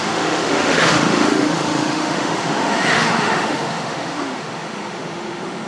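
Vehicles passing by: a steady rush of background noise that swells about half a second in and again about two and a half seconds in, then settles.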